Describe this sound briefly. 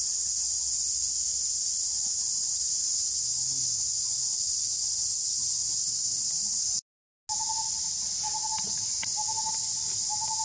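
Steady high-pitched drone of forest insects, with faint scattered ticks.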